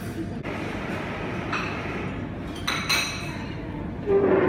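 Crockery clinking, with two sharp ringing clinks about three seconds in, over a murmur of voices.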